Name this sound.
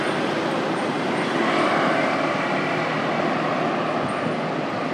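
traffic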